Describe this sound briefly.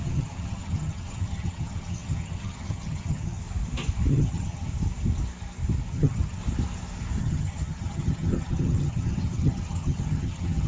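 Aquarium water noise: a submersible pump and air-stone bar running, the water gurgling and bubbling unevenly over a steady low hum.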